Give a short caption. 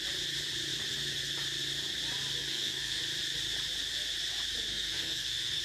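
Steady, continuous high-pitched drone of an insect chorus.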